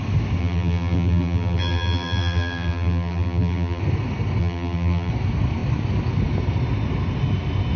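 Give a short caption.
CAF Urbos tram running slowly past with a steady low rumble.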